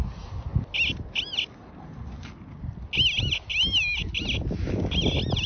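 Metal detector giving a series of short warbling beeps, each rising and falling in pitch, in groups over a few seconds as the coil is swept over a target.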